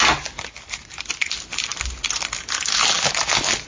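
Foil trading-card booster pack wrapper crinkling as it is handled, a quick run of small crackles with a sharp crackle just after the start and a busier stretch about three seconds in.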